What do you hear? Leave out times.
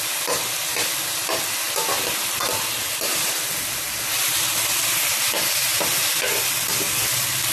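Chicken pieces frying faintly in a steel wok while a perforated metal spoon stirs them, with sharp clicks and scrapes of the spoon against the wok.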